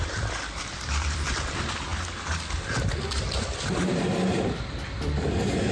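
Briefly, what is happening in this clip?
Rubbing and scraping noise from a phone being handled and carried while it films.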